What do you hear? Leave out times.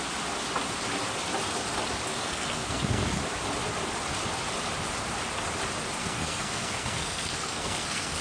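Hurricane Harvey's rain falling steadily onto a flooded street: a continuous, even hiss of rain and splashing on standing water.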